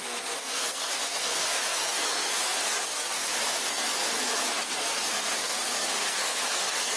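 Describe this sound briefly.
Three-rail O-gauge toy electric trains running on tinplate track.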